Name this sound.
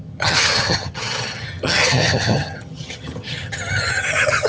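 breathing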